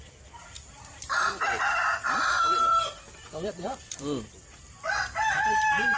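Rooster crowing twice, about a second in and again about four and a half seconds in, each crow ending on a long held note, with short clucks between the crows.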